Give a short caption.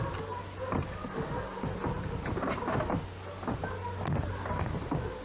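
Irregular plastic clicks and knocks as a Ford Focus MK2 headlight housing is worked loose and lifted out of its mounting.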